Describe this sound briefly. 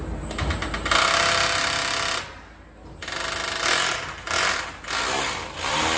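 A handheld power tool runs in four bursts with a buzzing rattle.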